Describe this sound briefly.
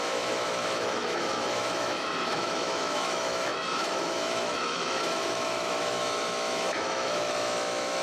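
Forging press running with a steady electric buzzing hum while its ram slowly drives a drift through the eye of a hot axe head.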